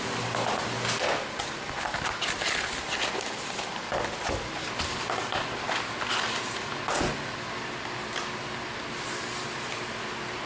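Light knocks and clicks of things being handled, with one louder knock about seven seconds in. After that only a steady hum remains.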